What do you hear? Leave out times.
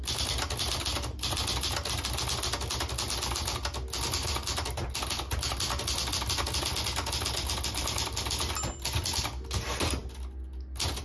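Royal Mercury (Silver Seiko) ultra-portable manual typewriter being typed on quickly.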